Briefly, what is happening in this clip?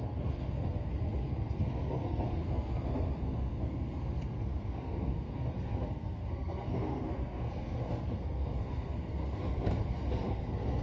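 Sobu Line electric commuter train running at speed, heard from inside the car: a steady low rumble with a run of wheel clacks over the rails.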